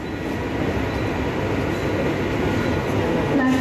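Mumbai suburban electric local train (Central Railway EMU) pulling into a platform, a steady rumble that grows gently louder as it approaches.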